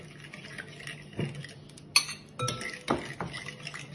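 A metal spoon stirring wet lemon zest, sugar and lemon juice in a glass bowl, scraping and clinking against the glass, with a sharper clink about two seconds in.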